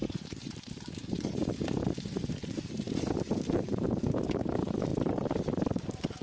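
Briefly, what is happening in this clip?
Chive-filled rice cakes frying in oil on a wide flat pan, sizzling and crackling while a metal spatula turns them.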